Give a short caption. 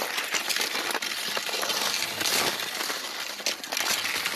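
Cross-country skis sliding and scraping over packed snow, with ski poles crunching into it, in an uneven stream of crunches and scrapes.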